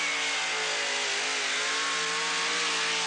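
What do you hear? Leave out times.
Supercharged engine of a two-wheel-drive pulling truck at full throttle during a pull.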